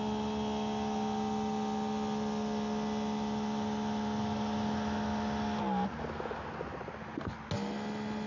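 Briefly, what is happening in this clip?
Greenworks GPW3000 brushless electric pressure washer running with a steady whine, over the hiss of water sprayed through a rotating surface cleaner onto concrete.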